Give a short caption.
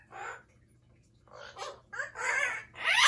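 Amazon parrot calling: a few soft notes.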